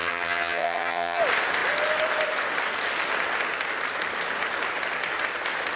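Audience applauding, loudest in the first couple of seconds and then easing slightly. Two short cries ring out above the clapping near the start.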